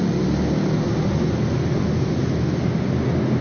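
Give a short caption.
A pack of quarter midget race cars with single-cylinder Briggs & Stratton Animal engines running laps on an indoor dirt oval. Several small engines blend into one steady, loud buzzing drone inside a large arena hall.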